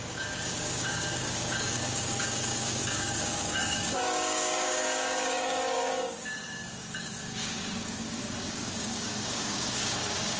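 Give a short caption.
Canadian Pacific GE ES44AC diesel locomotives hauling a double-stack container train pass close by with a steady engine rumble.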